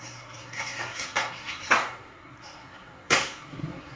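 A few light clicks and knocks of kitchen handling, the loudest a sharp click late on followed by a soft low thump, over a faint steady hum.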